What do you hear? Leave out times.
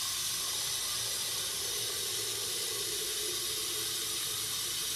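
Tap water running into an empty stainless-steel Daewoo electric kettle.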